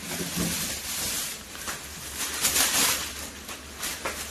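Clear plastic wrapping rustling and crinkling in irregular bursts as it is pulled back from a white HDMR wall-panel sheet.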